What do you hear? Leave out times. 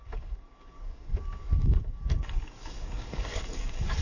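Getting into a car: keys jangling and things being handled, with a few faint short beeps.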